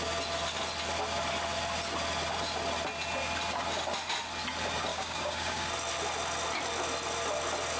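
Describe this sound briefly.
Firewood processing machine's powered saw cutting logs into rounds over the steady hum of its motor, with scattered knocks of logs and cut pieces against the machine.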